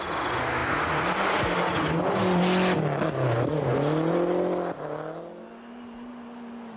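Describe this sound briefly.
Rally cars driven flat out on loose forest stages, engines revving hard with the pitch rising and falling through gearchanges and lifts. The first car passes close with a loud rush of tyre and stone noise.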